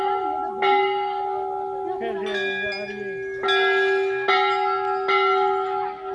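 Brass temple bells rung by hand, struck again and again, their tones ringing on and overlapping into a lingering hum. There are about five strikes: two close together at the start, then a burst of three in the second half.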